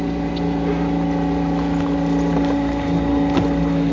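Electric trolling motor on a small bass boat running with a steady, even hum.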